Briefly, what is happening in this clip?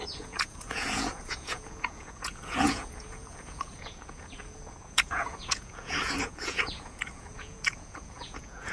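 Person eating a chicken and rice meal close to the microphone: irregular chewing and biting sounds with small sharp clicks.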